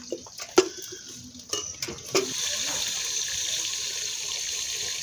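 A small steel bowl clinks and knocks several times against a metal water bucket as water is scooped out, followed by a steady watery hiss.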